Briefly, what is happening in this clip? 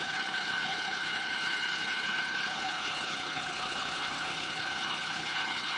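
Small Honda stationary petrol engine running steadily, spinning a classic motorcycle's front wheel fast while the brake shoes, coated with fine grinding paste, lap the high spot of a slightly out-of-round brake drum to cure brake judder.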